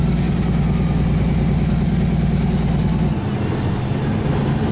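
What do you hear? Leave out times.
Truck running down a rough gravel road, heard from inside the cab: a steady engine drone with road and cab rattle.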